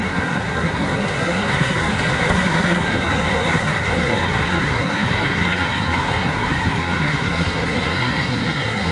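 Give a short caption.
Kubota DC-105X combine harvester cutting rice, its engine and machinery running with a loud, steady drone.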